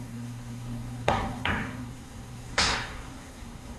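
Pool shot: the cue tip strikes the cue ball about a second in, hit with a lot of side spin, and the cue ball clicks into an object ball a moment later. A second sharp knock of the rolling ball follows about a second after that.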